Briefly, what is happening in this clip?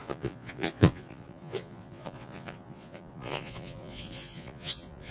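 Scattered light clicks and taps of plastic being handled as a small portable mini washing machine's lid is worked and the tub is loaded.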